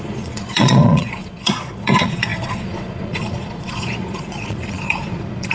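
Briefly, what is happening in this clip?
Metal spoon clinking and scraping against a glass bowl of loose freezer frost, mixed with crunching as the frost is chewed, in irregular bursts of sharp clicks. A steady low hum runs underneath.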